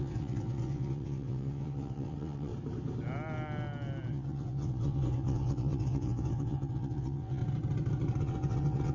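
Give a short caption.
Twin-turbocharged 427 cubic-inch Dart-block V8 idling steadily just after its first start-up, with no revving.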